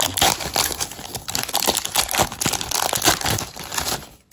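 Plastic baseball-card pack wrapper crinkling as it is torn open and the card stack is pulled out: a dense run of irregular crackles that stops shortly before the end.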